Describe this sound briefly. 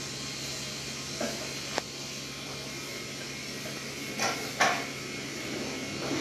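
Kitchenware being handled and put away.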